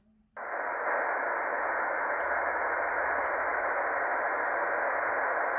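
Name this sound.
radio receiver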